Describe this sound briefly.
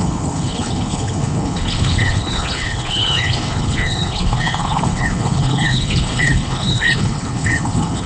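Swamp ambience: a steady high-pitched insect chorus throughout. Over it a bird calls.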